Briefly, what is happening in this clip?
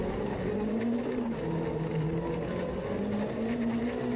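Renault Twingo rally car's engine heard from inside the cabin, driven hard on dirt, its revs climbing and dropping back again and again.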